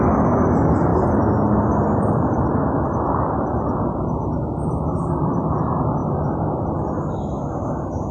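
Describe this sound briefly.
Helicopter flying away, its rotor and engine noise fading steadily.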